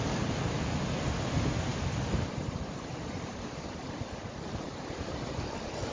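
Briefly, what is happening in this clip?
Heavy sea surf breaking and churning over boulders and a pebble shore.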